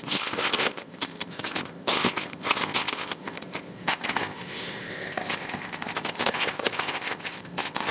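Small hard objects being handled and worked: an irregular run of sharp clicks and taps mixed with crinkling.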